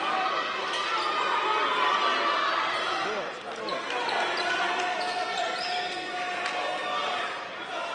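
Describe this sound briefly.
Gymnasium crowd and player chatter during a basketball game, many overlapping voices echoing in a large hall. A basketball bounces on the hardwood floor now and then.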